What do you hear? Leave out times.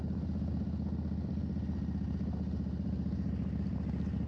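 Cruiser motorcycle engine running steadily while the bike rides along a gravel road, heard from the rider's seat.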